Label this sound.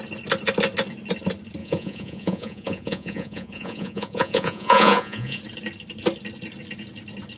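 water tap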